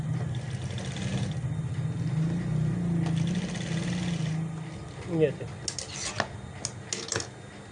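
Industrial sewing machine running steadily as it stitches fabric, then stopping after about four and a half seconds. A few sharp clicks and fabric rustling follow as the piece is pulled out from under the presser foot.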